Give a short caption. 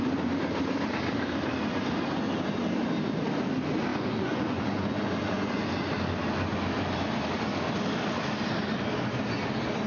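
BNSF intermodal freight train's double-stack well cars and trailer cars rolling past at speed, a loud, steady noise of wheels on rail that never lets up.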